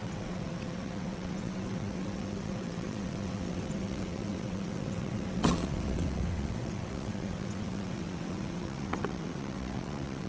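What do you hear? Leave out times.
Steady low mechanical hum with an even pitch.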